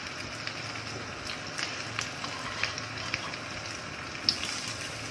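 Breaded potato-egg cutlets deep-frying in hot oil in a small kadai: a steady sizzle with scattered crackles and pops, and one sharper click near the end.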